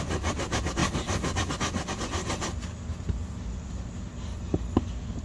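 Stiff-bristled hand brush scrubbing wet carpet in quick back-and-forth strokes, about eight a second, working cleaner into dried paint to soften it. The scrubbing stops about two and a half seconds in, leaving a quieter rubbing and a couple of light taps.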